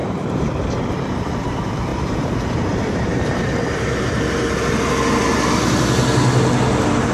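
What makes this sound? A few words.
engine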